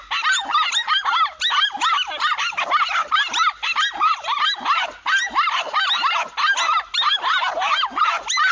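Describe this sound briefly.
Several dogs barking and yapping without pause, their barks overlapping into one continuous din.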